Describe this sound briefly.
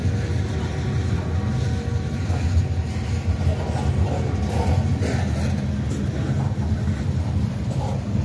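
Train rolling past with a steady low rumble and wheel-on-rail noise, with a few brief clicks.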